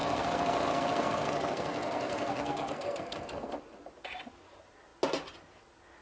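Janome M7 Continental sewing machine with a walking foot stitching a seam, running steadily and then slowing and stopping about two and a half to three and a half seconds in. Two short clicks follow.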